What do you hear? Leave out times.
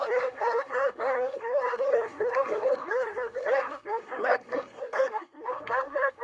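A pack of dogs barking and yipping together, many voices overlapping without pause, close to the microphone: the dogs are confronting and charging people.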